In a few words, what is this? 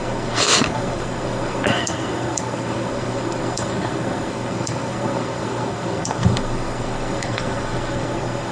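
mouse clicks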